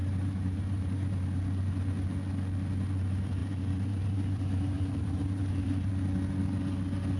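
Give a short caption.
Small propeller plane's engine and propeller droning steadily, heard from inside the cabin during the climb after takeoff.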